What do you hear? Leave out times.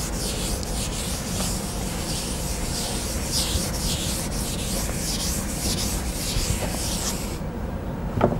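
A chalkboard being wiped clean.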